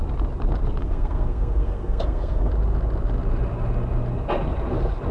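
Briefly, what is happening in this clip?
Low, steady rumble of a car's engine and tyres heard from inside the cabin through a dashcam microphone, with three sharp clicks spread through it.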